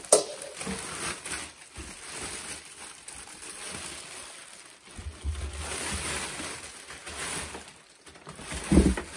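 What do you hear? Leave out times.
Plastic wrapping rustling and crinkling as it is pulled off a boxed air compressor, with cardboard box handling.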